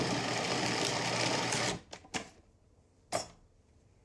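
Food processor motor running as it blends frozen cherries into a gelato mixture, with a few sharp ticks of fruit hitting the blade, then switched off a little under two seconds in. Three short knocks follow.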